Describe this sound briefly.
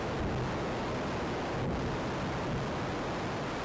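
Steady loud rush of air over the onboard camera microphone of an RC model plane in flight.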